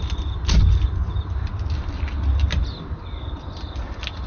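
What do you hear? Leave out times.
A knife working through a skipjack tuna on a wooden cutting board: scattered sharp knocks and scrapes as the blade and the fish are handled.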